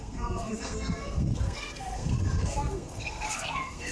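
Children's voices in the background: high chatter and calls of children playing.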